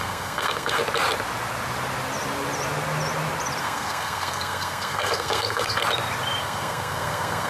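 Outdoor background noise with small birds chirping faintly: a run of quick, high, falling chirps in the middle. Two short clusters of sharp clicks stand out, about a second in and again about five seconds in.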